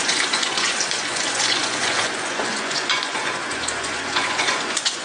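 Steaks sizzling steadily in hot butter in a cast-iron grill pan, with scattered small pops and crackles.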